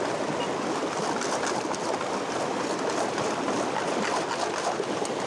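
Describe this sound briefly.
Fast whitewater of a rocky waterfall stream rushing close to the microphone, a steady even rush of water.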